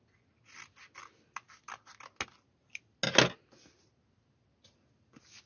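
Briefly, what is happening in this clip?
Scissors snipping through a printed photo, with paper rustling and being rubbed flat against a journal page in short, scattered strokes.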